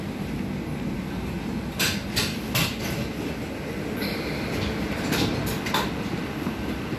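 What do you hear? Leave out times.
Barcelona metro train heard from inside the car as it runs and pulls into a station: a steady low rumble with a few sharp wheel clacks.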